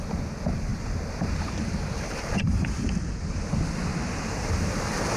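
Breaking surf and choppy water washing around a kayak, with wind buffeting the microphone. There is one sharp knock about halfway through.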